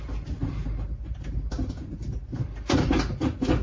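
Hands handling oven parts and wiring: a few faint ticks over a low hum, then from about three seconds in a busy run of light clicks and rustles.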